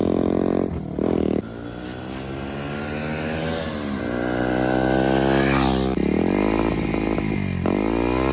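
Bajaj Pulsar NS160's single-cylinder engine through an SC Project aftermarket exhaust. It runs loud with the pitch climbing and falling as the bike is ridden, with a cut about one and a half seconds in. About six seconds in it breaks into several quick throttle blips, each rising and dropping.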